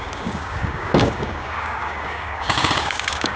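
Airsoft guns firing: a single sharp crack about a second in, then a rapid burst of roughly ten shots near the end.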